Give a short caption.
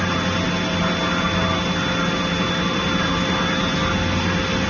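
Steady hum of forging-line machinery running.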